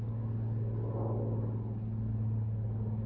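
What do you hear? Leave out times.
Steady low mechanical hum holding an even pitch.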